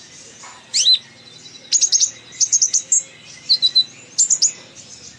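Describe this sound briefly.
Kolibri ninja sunbird singing: a chattering run of short, sharp, high notes in quick bursts, repeated again and again with short gaps between.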